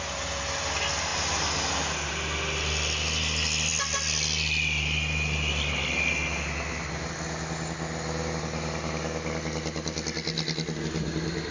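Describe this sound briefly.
Diesel buses and a truck driving past one after another, their engines getting louder as they come close.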